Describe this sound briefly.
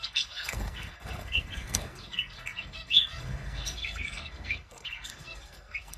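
Small caged parrots chirping in short scattered calls, with wings flapping and fluttering.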